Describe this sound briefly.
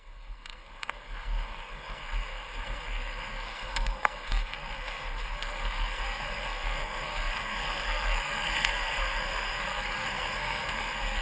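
Wind rushing over a GoPro's microphone with a steady low rumble as a mountain bike rolls fast over a dirt trail, with a few sharp knocks from the bike over bumps.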